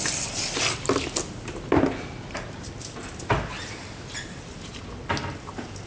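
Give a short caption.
Handheld shower sprayer rinsing hair into a salon shampoo basin.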